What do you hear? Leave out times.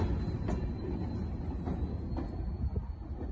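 Freight train's hopper cars rolling past close by.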